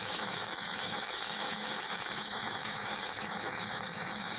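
Electric arc welding on a pipe fitting: the arc gives a steady hiss, with a faint low hum underneath.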